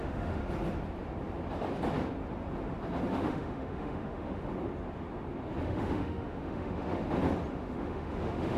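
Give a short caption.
Osaka Metro 30000 series electric train running at speed.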